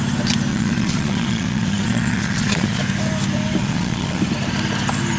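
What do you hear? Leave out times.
A steady low engine hum.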